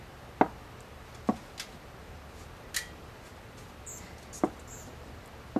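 Wooden chess pieces being picked up and set down on a wooden chessboard: about six short, sharp clicks at irregular intervals.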